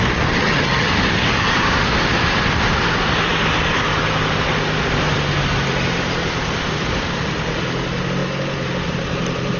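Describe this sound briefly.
Motorcycle engine running steadily, heard from the rider's seat.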